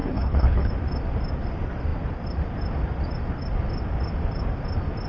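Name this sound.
cricket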